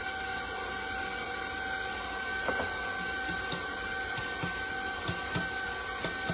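Stand mixer motor running steadily at medium speed as its beater works cake batter, with a constant whine. From about two and a half seconds in come several light taps and knocks from a metal cake pan being floured.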